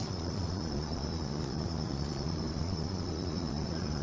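Insects trilling steadily at a high pitch, a continuous summer drone.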